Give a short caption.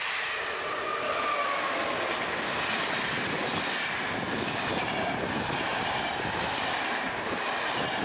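Passenger trains passing close at speed on an electrified main line: the steady rush and rumble of coaches rolling by, with repeated wheel clicks over the rail joints and some wheel squeal.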